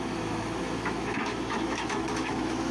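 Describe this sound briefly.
Caterpillar 312BL hydraulic excavator's diesel engine running steadily as it works.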